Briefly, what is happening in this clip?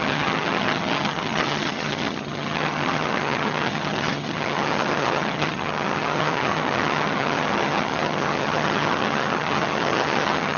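Loud, steady wind rush buffeting the onboard camera microphone of an FPV model aircraft in flight.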